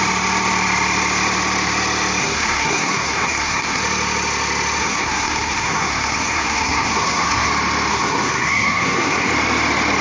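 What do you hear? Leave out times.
2010 Triumph Street Triple's 675 cc inline three-cylinder engine idling steadily.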